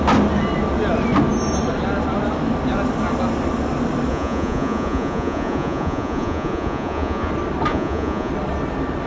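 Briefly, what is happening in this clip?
Renfe class 269 electric locomotive rolling slowly past at close range while shunting, with a steady running rumble and hum.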